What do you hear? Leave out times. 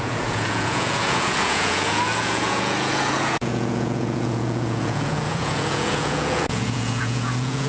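Modified cars accelerating hard away from the kerb and past close by, one after another, each engine revving up with rising pitch and shifting through the gears; the sound changes abruptly several times as one car gives way to the next.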